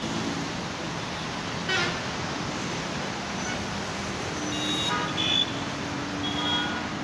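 Steady city road-traffic noise with several short vehicle horn toots, most of them between about four and a half and six and a half seconds in.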